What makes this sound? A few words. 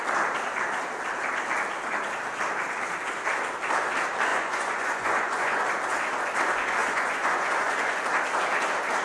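applause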